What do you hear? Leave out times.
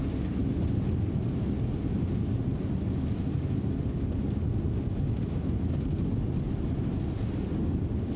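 Inside the cabin of a BMW M340i Touring, its 3.0-litre straight-six running at town speeds, a steady low drone mixed with tyre noise from the wet road.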